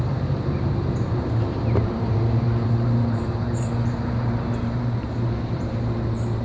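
Outdoor field ambience: a steady high drone of insects with short high chirps about once a second, over a low steady hum.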